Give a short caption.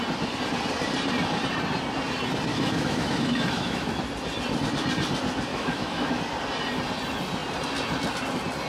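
EMD WDP-4 diesel locomotive.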